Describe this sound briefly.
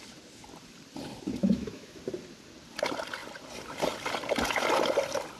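Rhino moving in a mud wallow: wet mud and water sloshing in irregular bursts.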